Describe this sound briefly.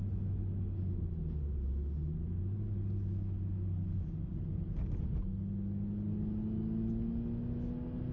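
Suzuki Swift Sport ZC33S's 1.4-litre turbocharged four-cylinder engine pulling uphill, heard from inside the cabin.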